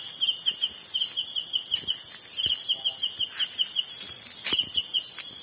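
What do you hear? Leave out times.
Night insects calling.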